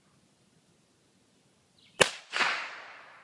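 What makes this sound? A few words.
rifle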